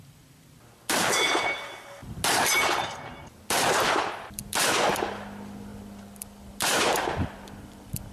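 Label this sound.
revolver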